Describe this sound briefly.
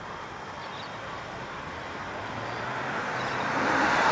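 Freight train of grain hopper wagons rolling past at a distance, a faint steady rumble on the rails.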